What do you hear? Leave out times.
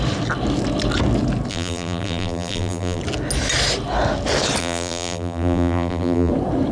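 A person chewing a mouthful of rice and fish curry, with many small sharp mouth clicks and lip smacks throughout.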